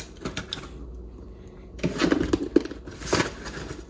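A utility knife slitting the packing tape on a cardboard box, with a few light clicks. About two seconds in, the cardboard flaps are pulled open, crackling and scraping with a few knocks.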